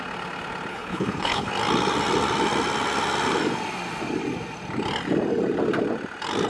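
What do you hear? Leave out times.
Kubota M6040SU tractor's diesel engine working hard under load while the tractor is bogged in the deep mud and water of a flooded paddy; its loudness rises and falls, with several short knocks.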